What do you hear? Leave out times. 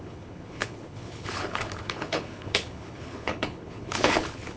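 Paper backing and vinyl of a paint stencil crinkling and crackling as they are peeled back and torn away, in short scattered crackles.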